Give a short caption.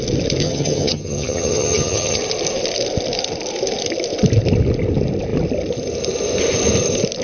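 Scuba diver's breathing heard underwater through the camera housing.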